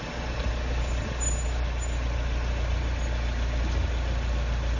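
Steady low engine hum heard from inside a vehicle's cabin, the engine running at low revs. A few short knocks come in the first two seconds.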